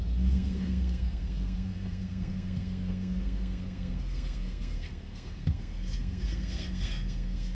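Pickup truck engine running at low revs, heard from inside the cab while the truck is reversed. A steady low hum drops away about halfway through, and there is a single knock a little later.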